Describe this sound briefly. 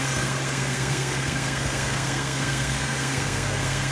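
A motorboat's engine running steadily at cruising speed, a constant low drone that holds one pitch, with a haze of water and wind noise over it.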